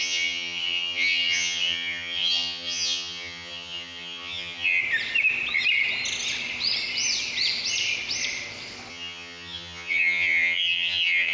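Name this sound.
bird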